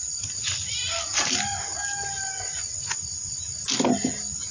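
A rooster crows once: a drawn-out call of about two seconds that rises at the start and then holds, over a steady high trill of insects. Sharp clicks from plastic pipe fittings being handled come about one and a half seconds in and again near the end, and these are the loudest sounds.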